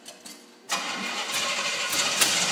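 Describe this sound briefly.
Pontiac GTO's V8 engine being cranked in a start attempt: a few faint clicks.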